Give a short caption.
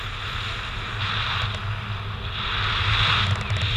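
Airflow rushing over the camera's microphone in paraglider flight.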